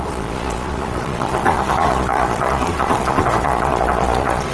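Wire whisk beating egg yolks, sugar and cornstarch in a glass bowl: light, quick ticks of the wires against the glass, about four a second, starting about one and a half seconds in.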